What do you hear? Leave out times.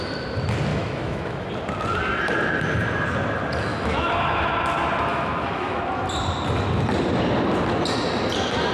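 Futsal players shouting to each other in an echoing sports hall, with the ball thudding off feet and the floor several times and short high squeaks of shoes on the court.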